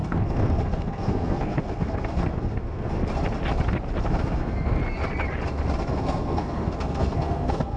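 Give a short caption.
Arrow suspended roller coaster train running along its steel track: a loud, steady rumble and clatter of the wheels, with wind buffeting the microphone. Riders' voices come through.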